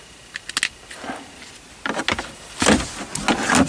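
Light handling noise: a few scattered clicks and knocks as a phone charger cable and plug are handled and plugged into a car's power socket. There are a couple of faint clicks about a second in and a louder cluster of knocks in the last two seconds.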